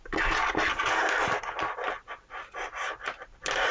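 A charging cable and its plastic-and-metal connectors rustling, scraping and clicking against a tabletop as they are handled. The sounds come as a dense run of short scrapes in the first second or so, then scattered small ticks, with a louder scrape near the end.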